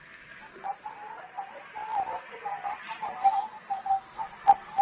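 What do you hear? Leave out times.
A bird chirping in short, irregular calls, heard through a video call's compressed audio, with a few scattered clicks.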